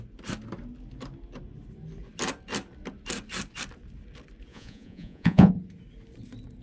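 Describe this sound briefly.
Clicks and knocks of tools and parts being handled while hose clamps are loosened and an air intake duct is worked free.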